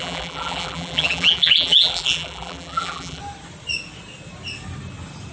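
Caged ruby-throated bulbul (kutilang emas) singing a quick, loud burst of sharp warbling notes about half a second in, followed by two or three short high chirps.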